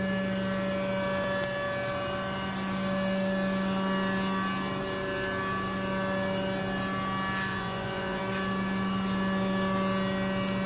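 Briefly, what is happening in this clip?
2007 BMW K1200S inline-four engine idling steadily.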